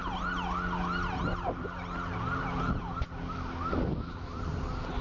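Police car siren in fast yelp mode, its pitch rising and falling about three times a second.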